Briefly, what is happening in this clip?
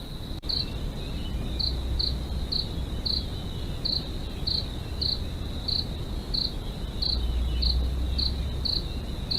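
A cricket calling steadily.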